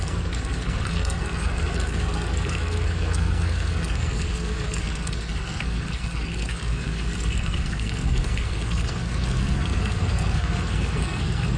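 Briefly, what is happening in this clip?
Shallow water trickling and splashing steadily over gravel through a small concrete culvert, over a low steady rumble.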